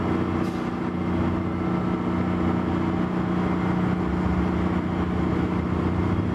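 Crane engine running steadily while it holds a heavy load aloft, a constant hum with several steady tones.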